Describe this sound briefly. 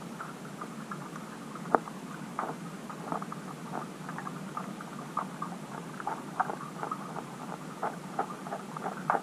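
Underwater sound in a shoal of bream and tench.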